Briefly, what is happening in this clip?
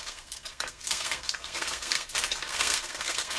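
Plastic bags of soft plastic fishing worms crinkling and rustling as they are handled.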